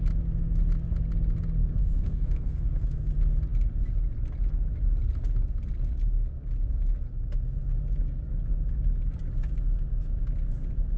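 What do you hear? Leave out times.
Toyota Tacoma driving: a steady, loud low drone of engine and road noise.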